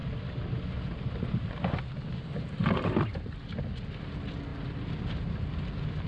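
Wind buffeting the microphone as a steady, irregular low rumble, with a brief louder burst of noise about three seconds in.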